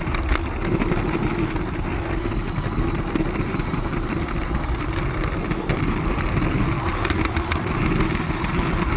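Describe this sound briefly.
Steady running noise of a 45 mm gauge garden-railway train heard from a camera riding on the train: wheels rumbling over the track with a steady hum, starting suddenly at the outset.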